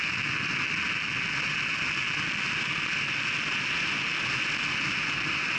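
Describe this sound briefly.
Steady rush of wind on the microphone with tyre hum from a bicycle ridden at about 30 mph.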